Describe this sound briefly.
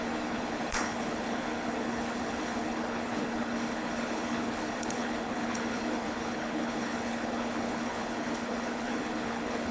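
TIG welding a steel motorcycle frame: a steady hum with a faint hiss from the welder and arc. A handful of sharp clicks and taps stand out.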